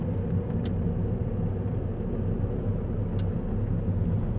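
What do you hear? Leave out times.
Car engine and tyre noise heard from inside the cabin while driving: a steady low rumble, with a few faint clicks.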